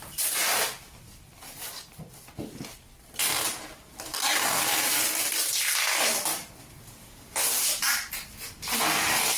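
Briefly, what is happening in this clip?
Handling noise.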